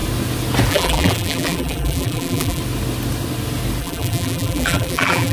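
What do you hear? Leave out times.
A spoon and spatula clink and scrape against a nonstick wok as flour is added to softened onions.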